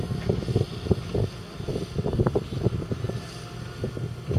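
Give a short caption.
Fendt 927 Vario tractor's 7.8-litre turbocharged six-cylinder diesel running steadily under load as it pulls a water tanker.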